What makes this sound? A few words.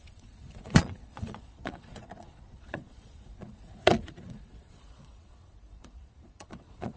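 battery terminal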